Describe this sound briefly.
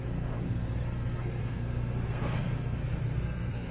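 Steady low hum of background noise. The powered-on laptop's cooling fan makes no sound: it is not spinning, the failure that makes the laptop shut itself down to protect its circuitry.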